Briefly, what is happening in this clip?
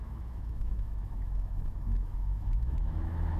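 Audi S4 B9 Avant's engine and tyre noise heard from inside the cabin while driving: a steady low drone over road noise.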